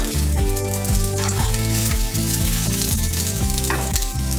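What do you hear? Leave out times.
Wet seitan dough sizzling steadily as it fries in hot oil in a nonstick pan. Now and then a spatula scrapes and taps against the pan as the dough is pushed around.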